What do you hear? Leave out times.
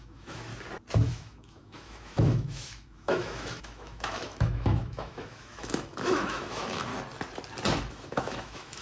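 Plastic packaging and bags rustling as items are handled, with a series of irregular thunks and clatters as things are taken out and set down on a tabletop.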